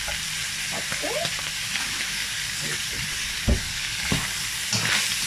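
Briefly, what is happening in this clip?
Minced beef and mixed vegetables sizzling in a frying pan while a spatula stirs and scrapes through them.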